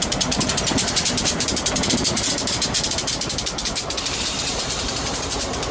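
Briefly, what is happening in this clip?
EMD SD50 diesel-electric locomotive, with its 16-cylinder EMD 645 engine, passing close at low speed. The engine runs with a fast, even rattle over a low rumble.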